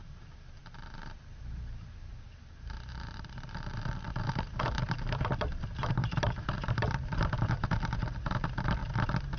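Off-road 4x4 driving over a rough, rocky dirt track, heard from inside the cabin: a steady low engine and road rumble. From about three and a half seconds in, the body adds dense knocks and rattles that ease off near the end.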